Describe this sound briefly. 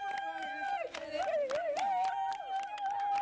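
Several women singing together with hand claps keeping time, their voices holding long notes.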